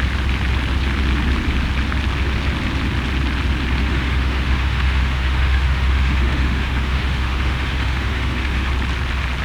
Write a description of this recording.
This is a pond with a fountain located in the Smyrna Market Village which is frequented by water fowl. It's near a road and sidewalk, so you can hear traffic sounds and bikes. There was a visitor sitting in the swing bench on the left while I was taking the recording. Recorded with Tascam Dr-100mkiii with dead cat wind screen.